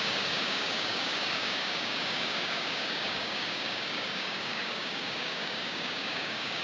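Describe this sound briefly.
Water pouring over a dam spillway into churning whitewater: a steady, loud rushing noise.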